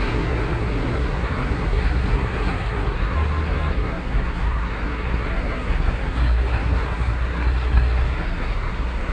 河南中路, Zhabei District - the Street
in the Street, Walking toward the direction of the river bank, traffic sound, Binaural recording, Zoom H6+ Soundman OKM II